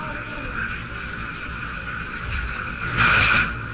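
Mostly quiet room tone, with one short hissy sound a little past three seconds in.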